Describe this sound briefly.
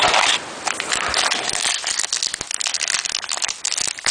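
Foil wrapper of a trading-card pack crinkling and tearing as it is opened by hand.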